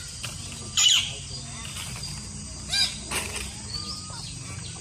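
Parrot squawks from an aviary: one loud, short, harsh call about a second in and a weaker call about three seconds in, over a steady low background hum.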